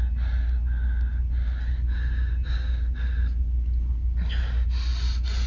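A person breathing in quick, repeated gasps, about two a second, close to the microphone, over a steady low rumble of wind on the microphone. A burst of hiss comes in near the end.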